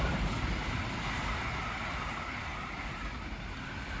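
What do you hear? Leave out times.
Intermodal container freight train, hauled by an Rc4 electric locomotive, approaching and passing over a level crossing.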